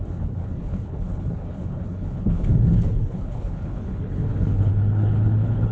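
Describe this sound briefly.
Interior sound of a Land Rover Discovery's 3.0-litre turbodiesel V6 pulling hard under full-throttle acceleration through its eight-speed automatic, heard in the cabin over steady road and tyre rumble.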